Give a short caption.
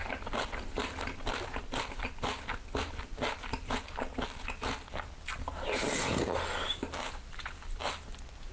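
Close-miked ASMR eating sounds: a person chewing.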